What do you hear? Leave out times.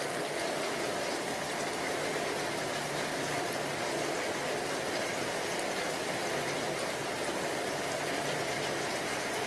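Steady rainfall: an even, unbroken hiss of rain.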